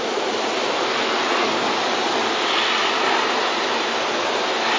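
Dog grooming dryer blowing a steady rush of air from its hose nozzle into a curly coat to work out tangles, swelling slightly as the nozzle is moved back and forth.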